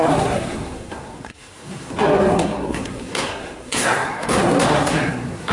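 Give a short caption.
Thuds and slaps of empty-hand strikes, blocks and footwork against a stick-wielding opponent during sparring.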